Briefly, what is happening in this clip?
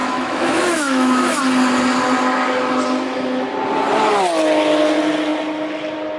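Rally car engine running hard at high revs.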